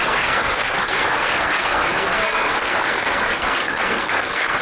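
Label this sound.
applause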